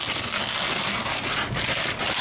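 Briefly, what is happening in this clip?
Inflated dark brown 160 latex twisting balloons rubbing against each other and the hands as they are handled and joined together: a dense, crackly rustle.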